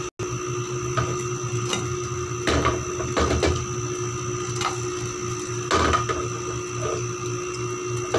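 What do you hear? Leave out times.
A slice of French toast frying in a nonstick pan on a gas burner.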